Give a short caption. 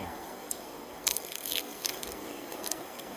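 Close-up chewing of a mouthful of fried pork wonton: scattered short crunchy clicks and wet mouth sounds.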